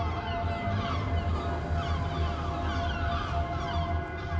Tallinn, Hobujaama - concert and birds
tallinn, hobujaama, excited birds circle over an old building where norwegian composer maja ratkje is giving a high volume concert